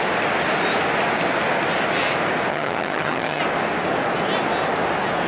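Steady, even crowd-like background murmur of a televised football match, with a few faint shouts from the pitch about midway.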